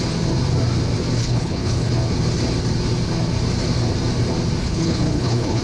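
Probat drum coffee roaster running mid-roast: the drum turning with beans tumbling inside, over a steady low hum and rush from the roaster's motor, fan and burner.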